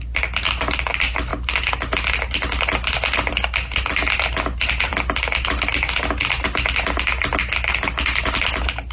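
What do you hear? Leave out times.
Steady fast typing on an ilovbee B87 tenkeyless mechanical keyboard, stock and leaf-spring mounted, with its stock switches, stabilizers and double-shot keycaps: a dense stream of key clacks with a few brief pauses.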